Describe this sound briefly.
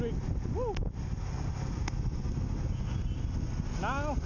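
Steady road noise from a Yamaha R15 V3 motorcycle riding along: the 155 cc single-cylinder engine running at cruising speed under a heavy low rumble of wind on the camera microphone.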